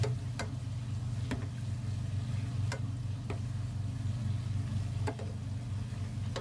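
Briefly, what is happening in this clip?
Dough balls deep-frying in a pot of oil, the oil sizzling steadily with scattered sharp clicks and pops, over a steady low hum.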